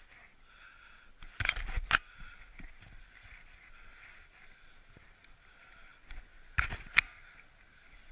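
Giant Escape 2 hybrid bicycle riding along a paved path: steady rolling noise with a low rumble. Brief clusters of sharp knocks come about one and a half seconds in and again about six and a half seconds in.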